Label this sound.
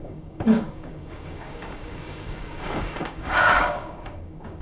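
breathing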